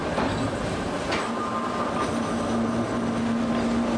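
TEM2 diesel shunting locomotive underway, its diesel engine running and wheels rolling on the rails. A short click comes about a second in, and a steady hum joins shortly after.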